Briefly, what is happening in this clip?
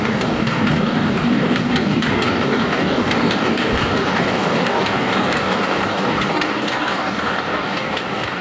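A train running along the track.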